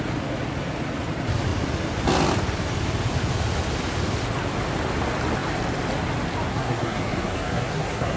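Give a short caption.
A vehicle driving through shallow floodwater.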